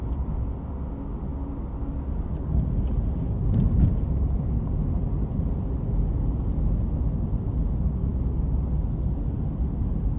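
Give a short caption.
A car driving along a road, with a steady rumble of engine and tyre noise and some wind. A few knocks and bumps come through.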